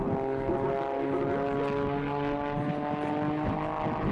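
Pitts aerobatic biplane's piston engine and propeller heard from the ground, a steady engine note with many even overtones.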